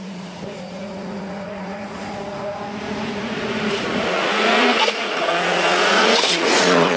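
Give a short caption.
Race car engines at full throttle on a hillclimb, several cars one after another. The revs climb and drop again and again with the gear changes, louder as each car passes.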